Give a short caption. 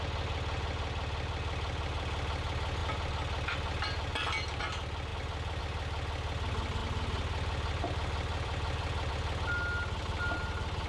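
A heavy diesel engine idling steadily.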